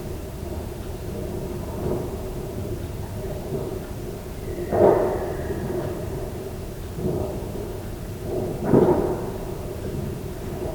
new year's eve afternoon, noise of bangers and other fireworks, someone smashes bottles in the bottle bank, noise of steps in the snow, planes crossing the sky and the noise of the gas heating
the city, the country & me: december 31, 2009